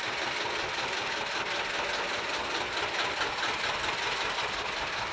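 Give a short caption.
Zetor tractor fitted with a Vladimirets two-cylinder air-cooled diesel engine, running steadily with an even low beat of firing strokes.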